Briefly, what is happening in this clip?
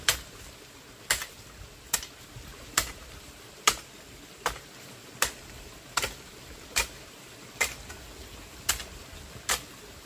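Hand tool striking repeatedly.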